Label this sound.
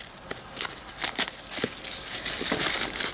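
plastic wrap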